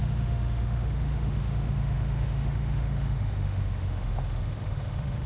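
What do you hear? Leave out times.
Heavy diesel engine running steadily.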